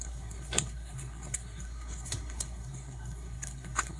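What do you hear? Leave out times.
Cat eating wet food from a plate: scattered small, wet clicks of chewing and lapping.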